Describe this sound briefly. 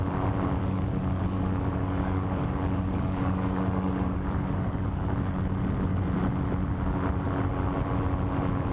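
Gyrocopter in cruising flight, heard from its open cockpit: the engine and propeller drone steadily at an even pitch, with wind noise underneath.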